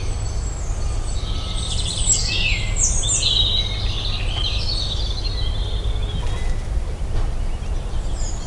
Rue des Agneaux, Orgerus, France - Bird singing - end of the day - third week of spring
France métropolitaine, France, 6 April 2022